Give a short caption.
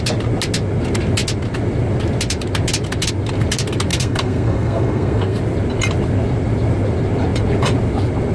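Scattered sharp metallic clicks and clinks from a torque wrench and tools as the connecting-rod cap nuts of a Caterpillar 3406C engine are tightened.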